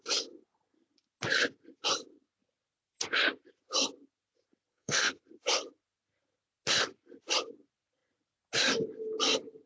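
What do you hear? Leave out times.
Forceful breaths from a man doing kettlebell swings.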